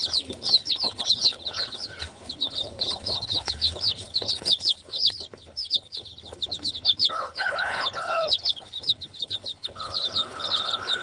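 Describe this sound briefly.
Baby chicks peeping steadily, many rapid high chirps overlapping. A few lower, longer calls from a grown chicken come in now and then.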